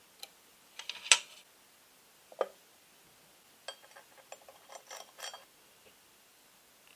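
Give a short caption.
Small metal parts of an engine model kit clicking, tapping and scraping against each other as they are handled and fitted together.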